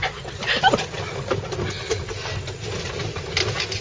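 A dog scrabbling about on a stack of wooden boards: scattered light clicks and scrapes of claws and wood, with one sharper click about two seconds in.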